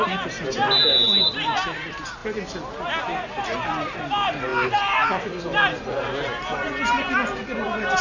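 Several people talking at once, with overlapping voices of players and onlookers, plus a brief high steady tone about half a second in.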